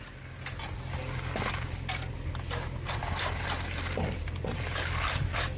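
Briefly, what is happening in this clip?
Hand tools scraping and spreading wet concrete in a string of irregular scrapes, over a steady low engine hum.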